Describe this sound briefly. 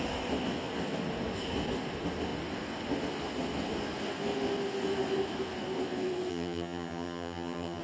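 Nankai Koya Line 'Zoom car' electric express trains moving through the station one after the other, wheels clattering over rail joints under a motor hum that slowly rises and falls in pitch.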